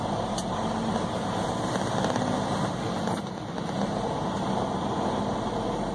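Semi-truck diesel engine running at low speed as the truck rolls slowly across a lot, heard from inside the cab, with a brief dip in level about three and a half seconds in.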